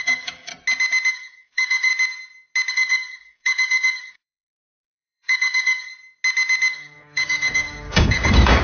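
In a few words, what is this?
alarm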